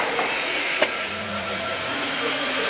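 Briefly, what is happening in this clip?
Steady whirring of workshop machinery, with three short sharp knocks.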